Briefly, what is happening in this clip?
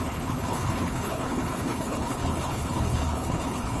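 Pneumatic impact wrench hammering in five short bursts on the clutch bell nut of a KYMCO Cue 125 scooter's rear CVT pulley.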